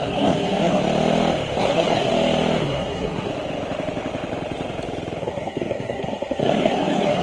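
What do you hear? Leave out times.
Dirt bike engine on a rough singletrack trail, revving up and down with the throttle.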